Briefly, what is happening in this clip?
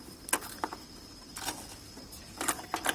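Irregular sharp clicks and taps of plastic as fingers work a red control knob on a riding lawn mower's dash panel, with a faint steady high whine behind.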